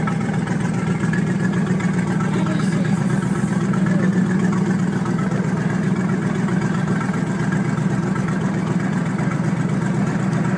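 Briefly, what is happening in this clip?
A vehicle engine running steadily.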